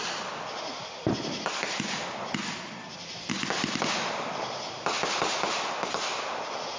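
Consumer firework going off: clusters of sharp cracks and pops come every second or so over a steady hiss as it fires rising streaks of sparks.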